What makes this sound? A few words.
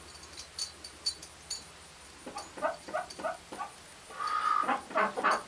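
chicken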